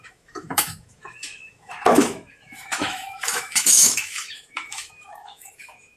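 Scattered clicks, knocks and clatter of hands working the hose connections of a Hoyoma pressure washer, plastic and metal fittings being handled.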